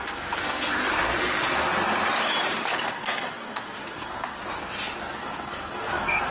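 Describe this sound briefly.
Truck loaded with bamboo poles manoeuvring, engine running.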